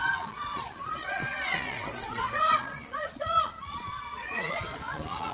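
Several high-pitched voices calling and shouting in short bursts across a football pitch during play, over low spectator chatter.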